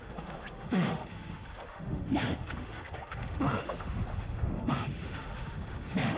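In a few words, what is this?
swimming splashes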